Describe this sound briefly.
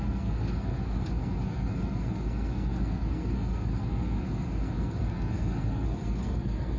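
Steady low background rumble with no distinct events.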